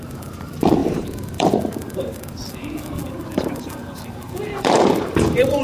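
A padel rally: the ball is hit with solid padel rackets and bounces on the court, making six sharp pops at uneven gaps. The loudest pop comes about four and a half seconds in.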